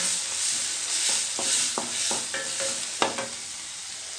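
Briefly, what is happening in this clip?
Wooden slotted spatula stirring and scraping chopped onion and tomato frying in oil in a stainless steel kadai, its knocks on the pan carrying a brief metallic ring, over a steady sizzle.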